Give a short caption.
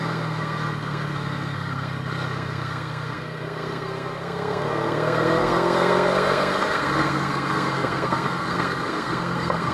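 Kawasaki ER-6n's 649 cc parallel-twin engine under way on the road. It runs at a steady pitch.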